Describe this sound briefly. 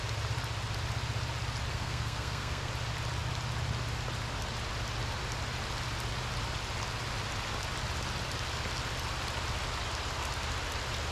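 Heavy rain falling steadily in a downpour, with a low rumble underneath.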